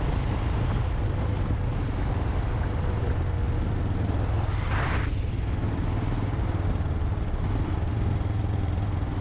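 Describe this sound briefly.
Royal Enfield Himalayan's 411 cc single-cylinder engine running through a GPR aftermarket exhaust while the bike is ridden, a steady deep exhaust note.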